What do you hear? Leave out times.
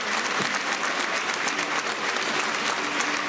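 Theatre audience applauding, a dense, steady clapping that holds at an even level throughout.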